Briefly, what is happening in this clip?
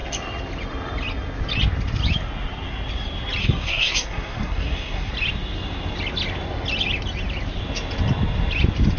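Budgerigar chirping in short, scattered calls over a steady low hum.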